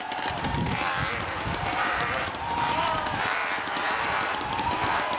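Hillclimb motorcycle engine running at high revs while climbing a steep dirt hill, its note wavering up and down, with exhaust crackle.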